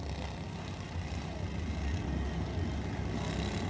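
Small engines of several riding lawn tractors, mostly John Deere, running together in a steady low drone.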